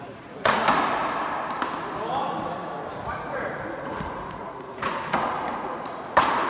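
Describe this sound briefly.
Paddleball rally on an indoor court.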